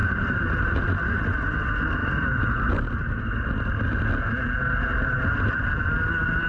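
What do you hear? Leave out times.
Rotax Max 125cc two-stroke kart engine at racing speed, heard from on board, its pitch climbing along the straights and dropping as it comes off the throttle for corners, several times over.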